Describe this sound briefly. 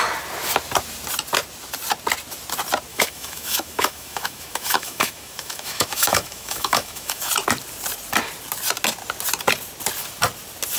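Yu-Gi-Oh trading cards being laid down one at a time on a surface.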